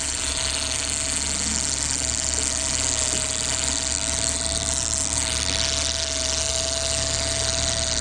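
Boat motors running steadily at trolling speed, the small outboard kicker and the electric bow-mount trolling motor: a low hum with a steady whine over it, under a hiss of wind and water.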